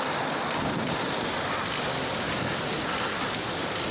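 Steady rushing noise of wind and road noise on an earpiece microphone while riding a bicycle through city traffic.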